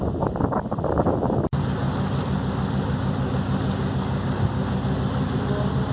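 Wind buffeting the microphone on the bow of the cruise ship Skorpios II for about two seconds. Then, after an abrupt cut, the ship's steady low engine drone with water rushing along the hull.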